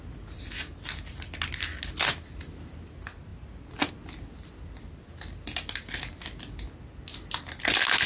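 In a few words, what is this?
booster pack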